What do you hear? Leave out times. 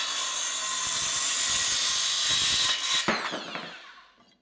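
Makita 6.5-inch cordless circular saw crosscutting a 2x4.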